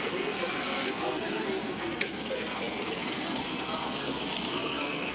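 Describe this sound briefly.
Street noise of road traffic.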